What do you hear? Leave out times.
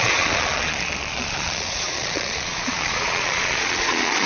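Small waves breaking and washing up a sandy beach.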